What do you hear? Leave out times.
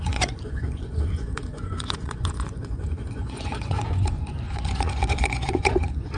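Close handling noise: scattered clicks, crackles and rubbing sounds from hands working at the clay and paper, over a low rumble from the hand-held phone.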